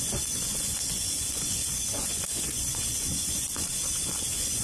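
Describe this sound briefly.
Wood campfire burning with a faint steady hiss and scattered pops and crackles.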